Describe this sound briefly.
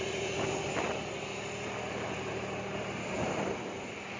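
Fishing boat's engine running steadily underway, a low drone with a held hum, with wind buffeting the microphone.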